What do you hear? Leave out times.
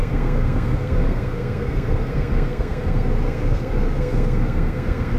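A car idling, heard from inside its cabin as a steady low rumble.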